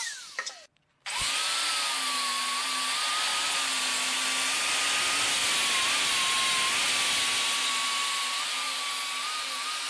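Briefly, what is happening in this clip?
Angle grinder with a flap disc grinding the steel exhaust silencer of a Keeway RKS motorcycle.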